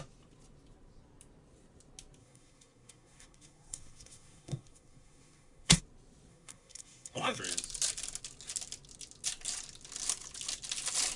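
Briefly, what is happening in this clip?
Crinkling and tearing of plastic card wrapping as trading cards are unpacked by hand. A few sharp clicks come first.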